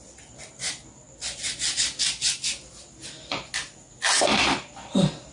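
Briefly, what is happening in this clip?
Kitchen knife cutting peeled raw yam over a bowl.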